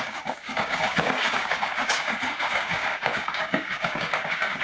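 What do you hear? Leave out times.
Large plastic bottle of liquid pottery glaze being shaken hard, the glaze sloshing in quick continuous strokes to stir up glaze that has settled in the bottle.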